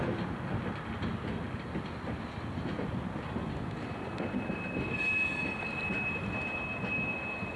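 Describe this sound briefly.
Freight wagon rolling on yard track: wheels clicking over the rail joints.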